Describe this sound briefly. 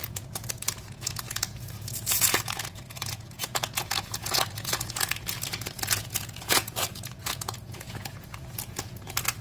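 Foil trading-card booster pack being torn open and crinkled by hand, with irregular crackles throughout.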